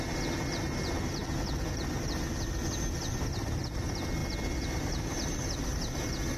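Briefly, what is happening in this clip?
Helicopter engine and rotor noise: a steady, loud rumble with a fast, even pulsing from the rotor blades.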